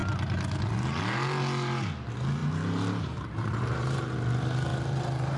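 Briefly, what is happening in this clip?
Mud bog trucks' engines revving hard through a mud pit, the pitch climbing and falling again and again as the throttle is worked.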